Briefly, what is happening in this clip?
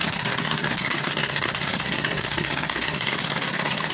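1932 Evinrude Fisherman model 413 two-stroke outboard motor with battery ignition, running steadily on its first start-up after long storage.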